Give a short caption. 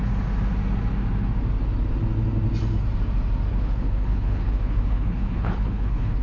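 Side-loader garbage truck's diesel engine running with a steady drone, heard from inside the cab, with a few clanks while the truck works at the carts.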